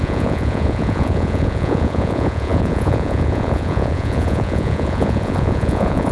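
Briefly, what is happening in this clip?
A vehicle driving along a gravel dirt road.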